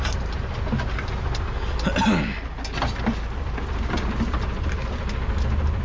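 Steady low rumble of heavy vehicle engines, with scattered light clicks and knocks as air and electrical lines are handled, and a brief sound falling in pitch about two seconds in.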